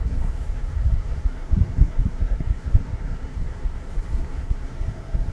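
Low, irregular rumbling background noise on the microphone, with no distinct events.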